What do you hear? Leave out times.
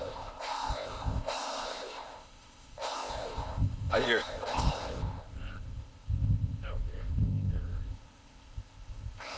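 Electric motors of a 1/14-scale radio-controlled dump truck whining in a series of short bursts that rise and fall in pitch as the truck works its dump bed and drives.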